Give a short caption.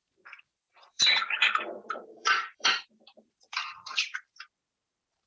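Eggs being cracked into a Thermomix's steel mixing bowl after its lid is opened: scattered knocks and clatter of shell and lid handling.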